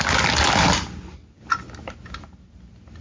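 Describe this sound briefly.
Thin plastic wrapping crinkling and rustling as toy train cars are handled and pulled out of it, in irregular bursts.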